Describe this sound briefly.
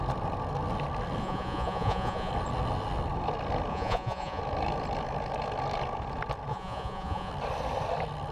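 Steady rolling noise and rumble of wheels travelling over a concrete path.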